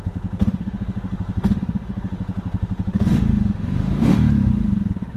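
A brand-new Honda Rancher 420 ATV's single-cylinder engine idling steadily, with two short blips of the throttle past the middle. Two sharp clicks come earlier, about one second apart.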